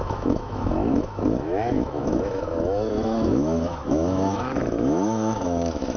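Off-road dirt bike engine revving hard under load up a steep sandy hill climb, the revs rising and falling again and again as the throttle is worked.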